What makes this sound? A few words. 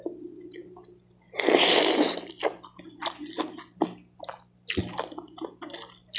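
slurping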